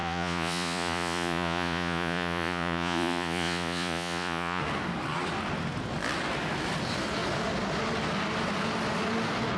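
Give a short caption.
Several motocross dirt bike engines revving and running as the bikes race around a dirt track, their engine notes rising and falling, heard inside an indoor arena.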